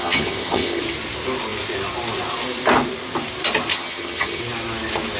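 Sliced chayote and carrots sizzling in hot oil in a frying pan while a spatula stirs them. The spatula knocks and scrapes against the pan a few times, loudest about three seconds in.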